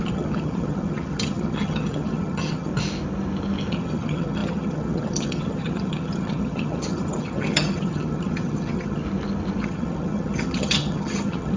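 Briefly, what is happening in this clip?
Close-miked chewing and biting of soft oden pieces (fried tofu, fish cake, greens in broth), with wet mouth sounds and scattered sharp clicks of chopsticks against a glass bowl, over a steady low hum.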